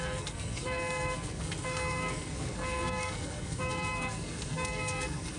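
Car alarm honking a parked car's horn in a steady pattern, one half-second honk about every second, seven times, over a steady low rumble.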